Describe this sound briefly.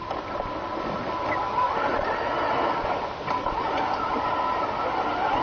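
1:14-scale Tamiya Scania R620 radio-controlled truck driving over gravel: a steady electric-drive whine.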